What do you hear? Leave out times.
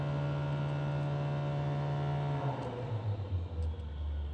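A motor or engine running steadily with a low hum.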